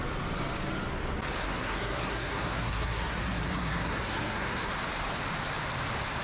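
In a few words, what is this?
river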